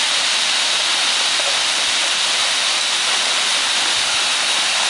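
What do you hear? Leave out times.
Steady rush of a mountain stream and waterfall, broken by a few abrupt cuts.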